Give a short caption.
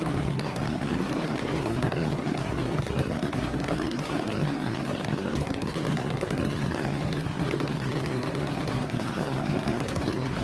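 Aerial fireworks going off in a dense barrage: rapid explosions and crackle running together without a break.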